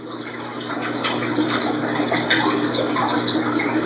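Steady rush of running, splashing water in an aquarium, over a low steady hum.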